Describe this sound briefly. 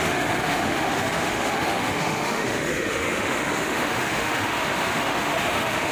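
A tractor's diesel engine running steadily.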